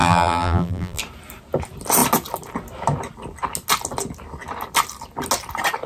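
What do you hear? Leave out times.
A mouthful of spicy instant noodles being slurped and chewed.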